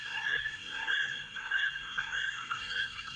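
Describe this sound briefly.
Forest ambience: a steady high insect drone with a regular series of short chirping calls.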